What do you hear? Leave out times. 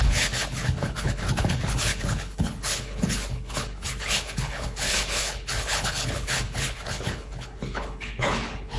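Hands rolling and pressing small pieces of soft dough on a floured wooden pastry board, a soft rubbing and scraping.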